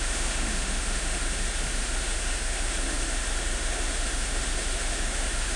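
Ambulance engine idling with a steady low rumble.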